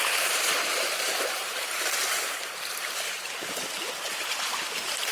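Small sea waves washing against the rocks at the water's edge, a steady hiss of water.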